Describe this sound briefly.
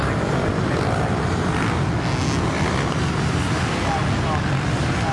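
Massed off-road motorcycle engines, many dirt bikes running at once in a loud, continuous drone.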